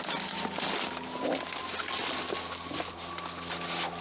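Webbing straps being pulled and cinched on a canvas chainsaw bag, with irregular clicks and knocks from the buckles and hardware and one louder thump about one and a half seconds in, over a faint steady hum.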